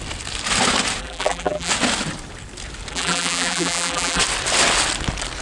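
Plastic bag rustling and crinkling in stretches as fish are bagged up, with a quieter pause midway.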